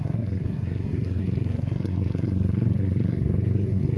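A small engine running steadily, a low pulsing drone.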